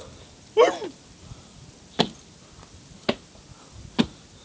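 A dog barking in short single barks, about one a second.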